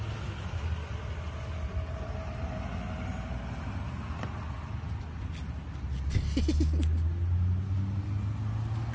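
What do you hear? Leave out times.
Street traffic.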